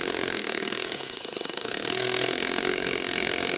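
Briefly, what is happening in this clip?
Engine of a giant-scale radio-controlled Piper Cub model airplane running as it taxis, its pitch rising and falling with the throttle.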